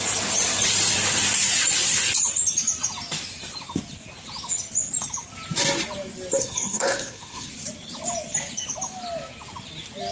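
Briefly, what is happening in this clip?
Dry twigs and leaves crackling and snapping in quick sharp clicks as they are handled and fed into a wood-fired mud stove.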